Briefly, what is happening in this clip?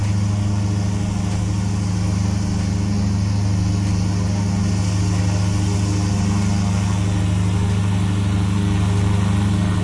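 Light bush plane's piston engine and propeller running loudly as the plane passes low over the ground.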